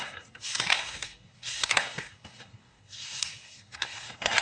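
Paper pages being turned by hand: five quick rustles of the sheets, each about half a second long.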